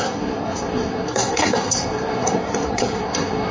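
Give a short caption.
Metal spoon and fork clinking and scraping against a ceramic plate during a meal, in scattered sharp clinks.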